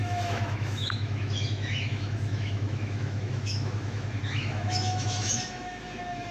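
Birds chirping in short, scattered calls over a steady low hum; the hum cuts out near the end.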